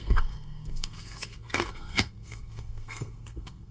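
Tarot cards handled in the hands: a few faint, short clicks and rustles of card stock as the cards are slid and tapped together.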